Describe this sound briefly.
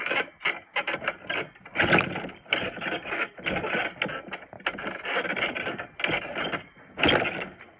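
Garden trampoline creaking and knocking as someone rolls and kicks on it: springs and mat clattering irregularly, with many sharp knocks throughout.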